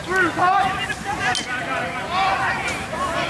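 Distant shouts and calls of lacrosse players on the field over a steady outdoor background, with one sharp click near the middle.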